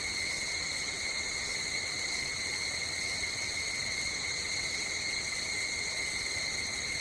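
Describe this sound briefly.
Night insects such as crickets trilling in a continuous, unbroken high ring, over a faint steady hiss.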